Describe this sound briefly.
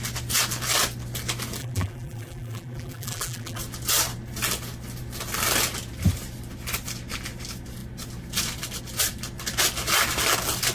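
Foil wrappers of Panini Diamond Kings baseball card packs crinkling and tearing as the packs are ripped open one after another, with cards sliding out in between. A faint steady low hum runs underneath.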